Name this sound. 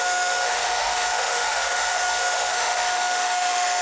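hair dryer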